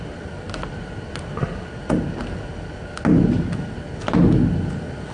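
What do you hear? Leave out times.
Small ticks and taps.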